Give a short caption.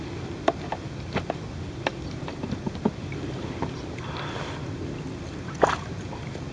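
Water sloshing and lapping around a small pontoon boat, with scattered short splashes and knocks.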